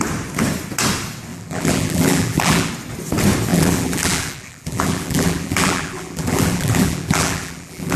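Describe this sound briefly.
Taekwondo sparring.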